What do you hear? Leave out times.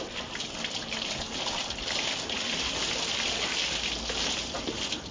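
Water pouring from a plastic bucket into a clear plastic tub already holding water.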